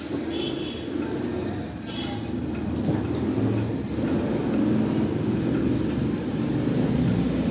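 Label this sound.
rumble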